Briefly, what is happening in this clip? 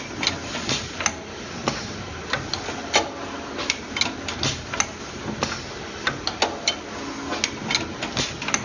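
Paper baking cup forming machine running.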